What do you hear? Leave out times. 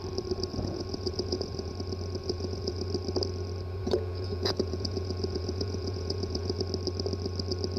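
Two recordings of failing hard drives whose disk assemblies are physically damaged. The first is a steady loud buzz with a few sharp clicks.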